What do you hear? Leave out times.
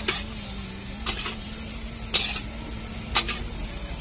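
Flat metal spatula scraping and knocking against a large iron kadai as sago pearls are stir-fried and tossed, over a steady sizzle of frying.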